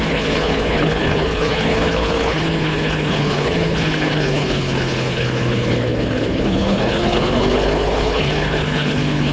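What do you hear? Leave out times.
Sportbike engine under hard riding, its pitch rising and falling with the throttle and stepping abruptly at gear changes.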